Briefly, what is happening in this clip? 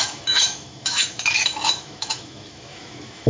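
Metal scraping and clinking inside a brass mortar as pounded roasted peppers are scraped out into a dish.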